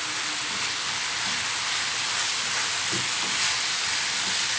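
Ground beef with onion and peppers sizzling in oil in a frying pan while being stirred with a wooden spatula; a steady hiss that cuts off suddenly near the end.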